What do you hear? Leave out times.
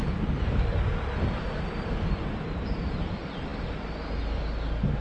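Car driving at low speed.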